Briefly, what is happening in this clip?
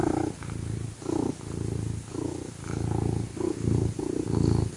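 Domestic cat purring while being stroked: a faint low buzz that swells and eases with each breath in and out.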